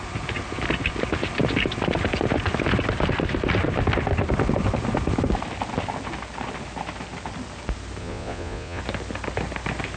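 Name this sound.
horse hooves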